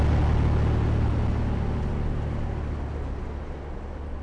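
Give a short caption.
Scania 113 truck's diesel engine running with tyre and road noise as it goes by hauling a gas tanker.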